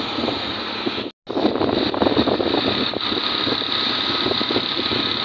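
Motorcycle engine running steadily while riding, mixed with wind rush on the microphone. The sound cuts out for an instant about a second in, then carries on unchanged.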